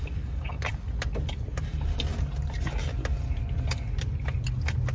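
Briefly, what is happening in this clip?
A person eating takeout inside a car: a plastic spoon clicking and scraping in the container, and chewing. Many short clicks are scattered throughout, over a steady low hum.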